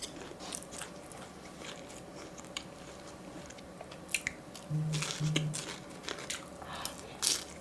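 Close-miked chewing of a crispy batter-coated corn dog dipped in tteokbokki sauce, with scattered crunchy bites, more of them in the second half. Two short low hums come a little after four and a half seconds in.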